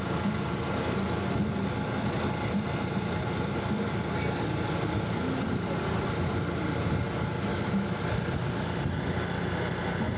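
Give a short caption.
A motor vehicle's engine running steadily, with road noise and indistinct voices.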